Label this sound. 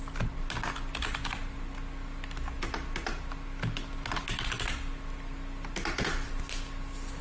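computer keyboard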